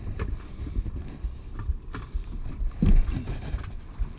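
Low rumble of wind on the microphone aboard a small boat, with a few light clicks and a loud dull knock about three seconds in.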